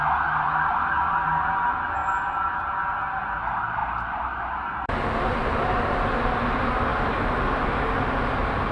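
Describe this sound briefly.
Subway train car in motion.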